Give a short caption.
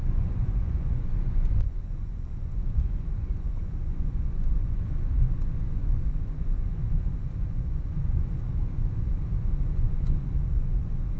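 A car driving along a country road, heard from inside the cabin: a steady low rumble of engine and tyres, with a few faint ticks.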